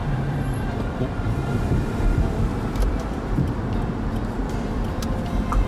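A car driving along a road, heard from inside the cabin: a steady rumble of engine and road noise.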